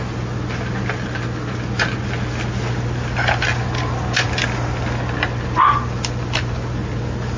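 Scattered small plastic clicks and knocks of a toy remote-control car and its snap-in figure being handled, two of them louder past the middle, over a steady low hum.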